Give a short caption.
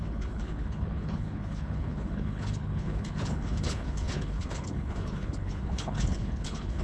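Pickup truck engine running steadily as the truck drives over a rough dirt track, with frequent knocks and rattles from the body and load bed over the bumps.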